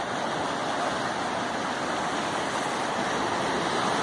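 Steady wash of surf breaking on the beach, slightly louder near the end.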